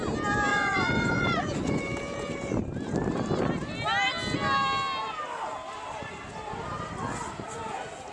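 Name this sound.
starting pistol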